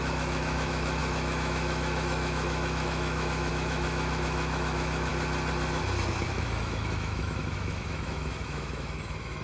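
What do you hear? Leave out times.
Small petrol engine of a rail grinder running steadily.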